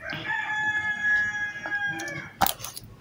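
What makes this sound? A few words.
rooster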